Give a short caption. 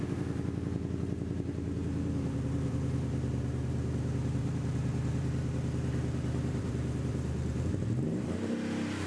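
Ford F150 5.4-litre V8 running through a custom Magnaflow dual exhaust.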